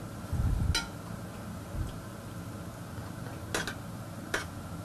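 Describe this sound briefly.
A metal spoon clinking against a stainless steel saucepan while stew is spooned out onto a plate: about four sharp, separate clinks.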